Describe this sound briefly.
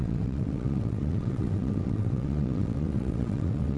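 Steady low roar of a Boeing 747-219B's four Rolls-Royce RB211 turbofans and the airflow, heard inside the cabin during the climb after takeoff.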